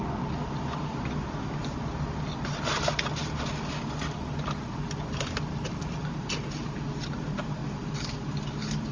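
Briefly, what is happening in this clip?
A person eating McDonald's fries with her fingers.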